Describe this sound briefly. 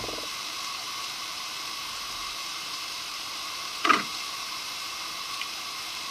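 Steady hiss of underwater ambient noise picked up by an underwater camera on a coral reef.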